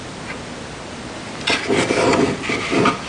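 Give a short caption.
Wooden pieces being handled on a wooden workbench.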